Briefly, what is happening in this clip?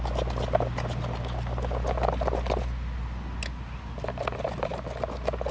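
Wooden stick stirring a thick slime mixture in an aluminium foil pie pan: irregular clicks and scrapes against the foil, over a steady low rumble.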